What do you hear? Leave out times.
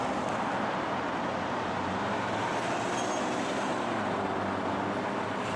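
A fire engine's diesel engine running as the truck pulls out.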